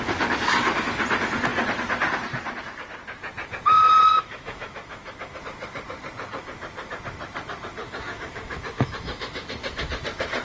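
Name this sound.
steam locomotive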